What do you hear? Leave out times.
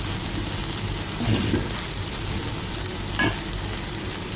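Metal spoon scraping and clinking against a metal wok as cooked okra (bhindi) masala is scooped out, with several sharp clinks.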